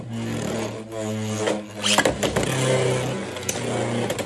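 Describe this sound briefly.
Beyblade X spinning tops whirring on a plastic stadium floor, with frequent sharp clacks as they collide and strike the stadium wall.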